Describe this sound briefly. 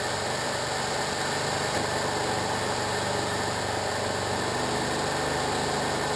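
SD-1 Minisport ultralight's engine and propeller running steadily in flight, heard inside the small cockpit with a constant rush of airflow.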